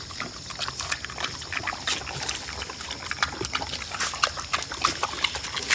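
German shepherd puppy eating wet food of kibble, rice and curd from a steel bowl: irregular smacking, chewing and lapping clicks.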